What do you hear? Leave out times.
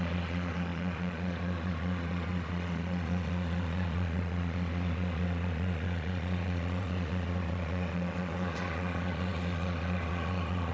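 Tractor engines idling steadily with a low drone, from an antique Oliver tractor and the pulling sled's tow rig.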